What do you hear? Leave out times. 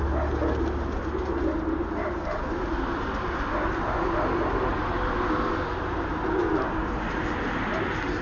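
A flock of domestic pigeons cooing, many overlapping coos at once.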